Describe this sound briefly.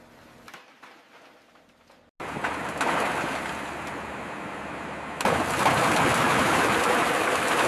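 A faint steady hum.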